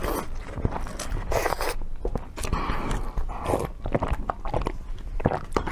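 Close-miked slurping of noodles and chili broth from a paper cup, in several separate slurps about a second apart, with chewing clicks between.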